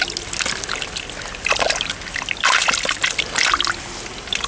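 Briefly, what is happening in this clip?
Hands scooping and slapping through wet mud and shallow muddy water.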